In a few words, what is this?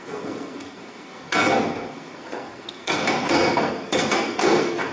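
metal clanking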